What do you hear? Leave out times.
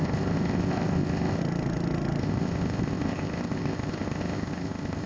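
Mini bike's small engine running steadily under way, its pitch and loudness holding even throughout.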